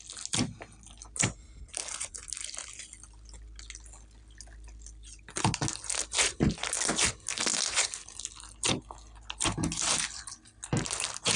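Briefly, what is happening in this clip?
Hands kneading and squeezing a large mass of glossy slime mixed with clay: wet squelches and sharp clicking pops of trapped air, in bursts.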